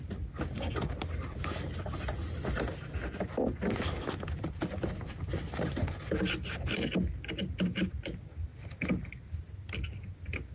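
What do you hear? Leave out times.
Gloved hands working among the fuel lines and connectors around a diesel fuel filter: scattered light clicks, knocks and scraping of plastic and metal parts.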